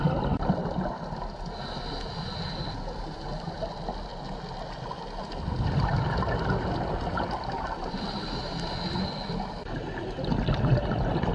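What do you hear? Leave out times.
Scuba regulator breathing underwater.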